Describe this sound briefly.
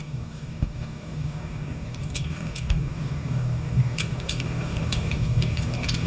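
Small screwdriver tightening machine screws into a metal servo block.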